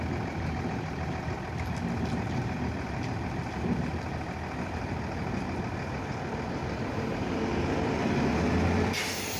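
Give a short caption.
Diesel engine of a dump truck converted to run on rails, running steadily as the truck moves along the railway track.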